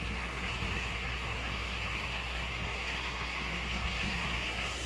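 Toyota Yaris four-cylinder petrol engine idling steadily, being tried after a dead ignition coil was replaced and all four spark plugs renewed to cure a misfire.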